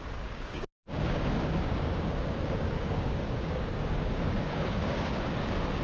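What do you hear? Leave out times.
Rushing whitewater of St. Mary Falls, a steady wash of water noise.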